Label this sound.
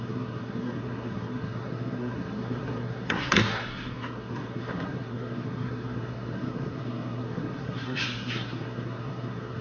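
metal clanking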